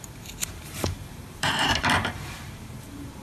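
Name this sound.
scissors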